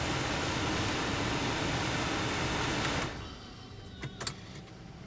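Loud, steady rush of wind and road noise in a moving car's cabin, cutting off abruptly about three seconds in. A quieter cabin follows, with a couple of short clicks.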